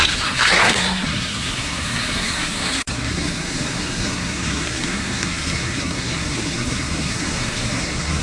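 A released largemouth bass splashes twice at the surface as it swims off, then a steady rush of wind buffeting the microphone.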